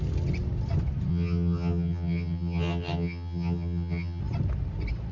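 Steady low rumble of a car driving in the rain, heard from inside the cabin, with faint regular ticks about once a second. A short car horn toot sounds about three seconds in.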